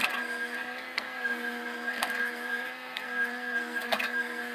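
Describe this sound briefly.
Bobcat mini excavator's diesel engine and hydraulics running steadily under load, heard from inside the cab.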